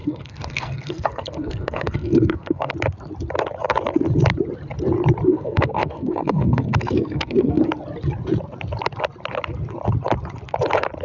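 River current heard underwater through a phone's waterproof case: muffled gurgling and rushing, with many small sharp clicks and knocks throughout.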